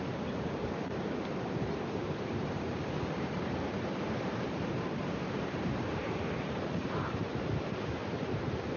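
Ocean surf breaking and washing up a sandy beach in a steady rush, with wind buffeting the microphone, a few stronger gusts near the end.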